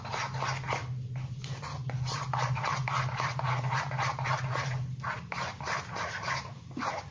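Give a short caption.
Metal spoon stirring and scraping baby powder around a small ceramic bowl, a quick irregular run of scrapes and clinks, over a low steady hum.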